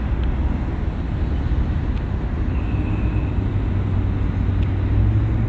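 Steady low rumble of traffic on a wide city street, with a low hum that grows a little stronger near the end and a few faint clicks.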